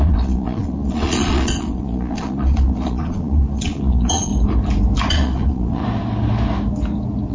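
Metal fork clinking and scraping on a plate as salad is picked up and eaten, with chewing; the clicks come irregularly, a sharper clink about four seconds in, over a faint steady hum.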